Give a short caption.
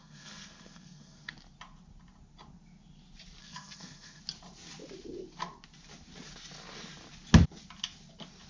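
Wrench working loose the steel sump drain plug of a Massey Ferguson 35's Perkins diesel.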